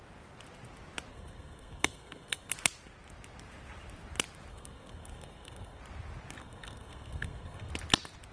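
Wood campfire crackling, with scattered sharp pops and snaps, the loudest one near the end.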